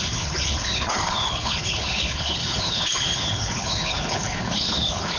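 Forest birds calling and chirping in short, high notes, with two louder, sharper calls about a second and a half and three seconds in.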